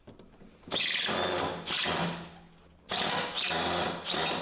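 Cordless drill running a screw out in two runs, one about half a second in and another about two and a half seconds in, each with a high, steady whine.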